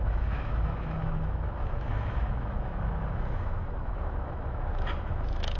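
Bus engine running with a steady low rumble and road noise, heard from inside the upper deck of a slowly moving bus.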